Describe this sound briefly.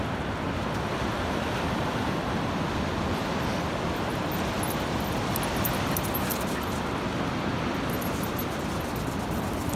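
Steady wind buffeting the microphone, with surf from the sea behind it.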